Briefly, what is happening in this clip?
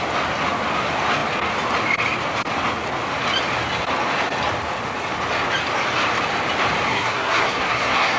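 Passenger excursion train rolling along, heard from aboard: a steady rumble of wheels on rail.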